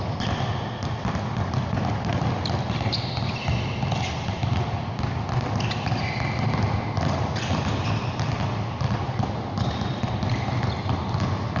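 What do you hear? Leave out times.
Basketballs being dribbled on an indoor court, two balls per player, in a dense, uneven patter of bounces with no pause. Short high squeaks cut in now and then.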